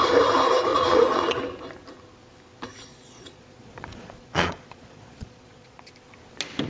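Hand-cranked carbide valve seat cutter scraping as it cuts the 30-degree angle into a valve seat of an air-cooled Porsche 911 cylinder head, a steady rasp that stops about one and a half seconds in. A few light clicks and knocks follow as the cutter is lifted off the pilot.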